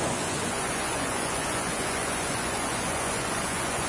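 Steady rainfall: an even hiss of rain with no change in loudness.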